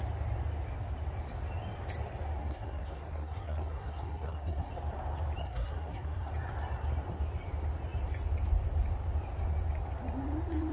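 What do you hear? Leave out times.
Backyard hens foraging.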